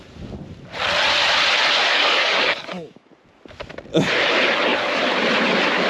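Power ice auger drilling a test hole through lake ice to check its thickness. The noise starts sharply about half a second in, stops briefly about two and a half seconds in as the motor winds down, then starts again and runs on.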